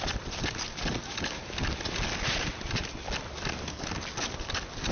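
Body-worn camera being jostled as its wearer moves quickly: a loud, irregular run of knocks and rubbing from clothing and gear against the microphone, several a second.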